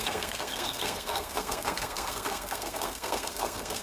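Heavy rain falling steadily, a dense patter of drops splashing and bouncing off hard surfaces.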